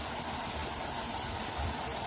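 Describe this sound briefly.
Steady rush of a small waterfall pouring into a pool.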